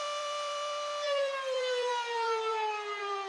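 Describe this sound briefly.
Federal Sign and Signal Model 7B outdoor warning siren sounding a wail.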